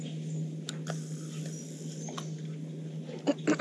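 A steady low hum with a few faint clicks, then near the end a loud, short vocal cry that falls in pitch.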